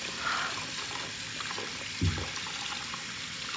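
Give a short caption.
Bathroom tap running steadily into a sink while soapy hands are rinsed under the stream, with small splashes.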